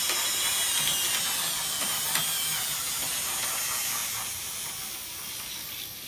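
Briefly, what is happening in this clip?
N scale SW9 model diesel locomotive running on its track: a steady high whirring of its small electric motor and gears, with a faint wavering whine and a few clicks.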